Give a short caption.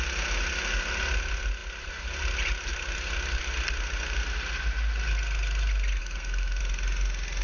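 Go-kart engine heard from on board at racing speed, running loud and continuous with a heavy low rumble. Its pitch rises and falls as the throttle opens and closes through the corners.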